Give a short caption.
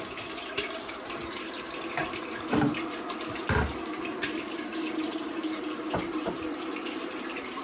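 Water running from a tap into a sink.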